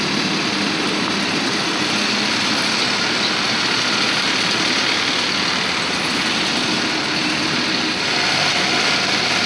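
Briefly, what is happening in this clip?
Ride-on lawn mower engines running steadily as they cut grass.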